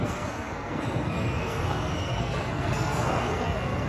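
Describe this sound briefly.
A Tokyo Metro Ginza Line 1000-series subway train arriving at an underground platform: the rumble of wheels and traction motors grows steadily louder as it pulls in, with a high whine as it brakes.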